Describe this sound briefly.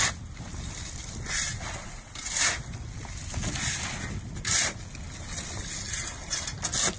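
A metal shovel scraping and scooping through a heap of mussel shells on a boat deck.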